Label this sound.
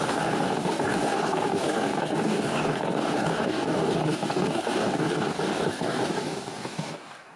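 plastic bag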